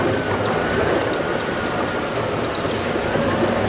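Open safari vehicle driving slowly along a dirt track: steady engine hum with tyre and wind noise.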